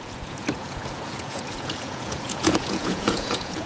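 Steady open-air wind and water noise, with a few sharp clicks spread through it.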